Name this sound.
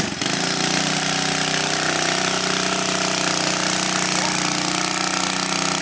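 dirt bike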